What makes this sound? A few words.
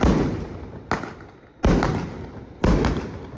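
firework cake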